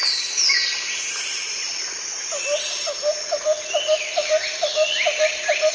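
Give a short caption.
Birds calling in dry forest: a run of short repeated chirps, a fast pulsed trill and quick falling whistles, over a steady hiss of background noise.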